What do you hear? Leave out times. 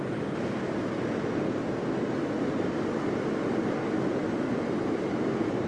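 Steady, even rushing noise of an aircraft cabin in flight, heard on an old recording of a conversation.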